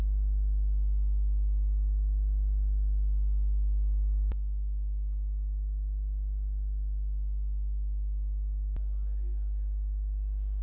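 Steady electrical hum with a stack of evenly spaced overtones, strongest at the bottom, picked up in the recording. A sharp click comes about four and a half seconds in, after which the hum is a little quieter, and another click comes about four seconds later.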